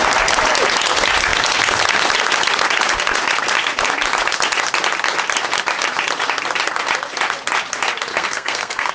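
Audience applauding: dense clapping that thins to scattered claps near the end.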